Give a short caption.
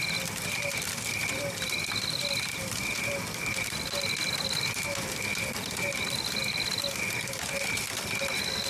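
Campfire crackling with irregular sharp pops over a steady, evenly repeating night chorus.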